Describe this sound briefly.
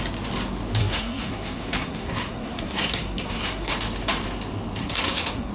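Paper being unfolded and handled, giving irregular short crackling rustles.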